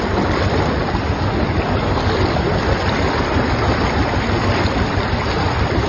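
Fast-flowing floodwater rushing past a concrete bridge: a steady, even rushing of water.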